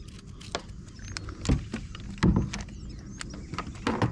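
A few sharp knocks and thumps on a plastic sit-on-top kayak's hull, four or five strikes spread over the seconds, the loudest about two seconds in.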